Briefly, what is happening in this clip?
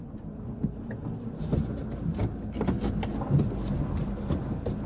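Motorhome engine running at low speed, heard from inside the cab, with scattered clicks and knocks as it rolls slowly over a rough dirt track.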